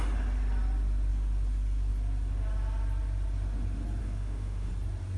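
Hyundai freight elevator car travelling up one floor: a steady, very low rumble through the car that fades out near the end as it arrives, with a sharp click just as it sets off.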